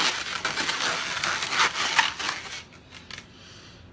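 Latex modelling balloons rubbing and scraping against each other in irregular bursts as a long 160 balloon is twisted and wrapped around a balloon sculpture, dying down about three seconds in.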